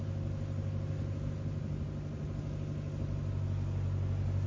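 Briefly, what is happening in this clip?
Boat engine running at a steady, deep drone, with water and wind rushing past the hull.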